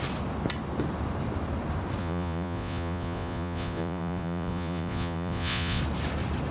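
Dry ingredients being mixed in a stainless steel mixing bowl: flour rustling and scraping against the metal, with a sharp tap about half a second in and a few louder scrapes near the end.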